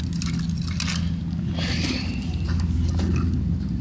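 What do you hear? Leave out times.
Irregular crunching and crackling of dry material being handled.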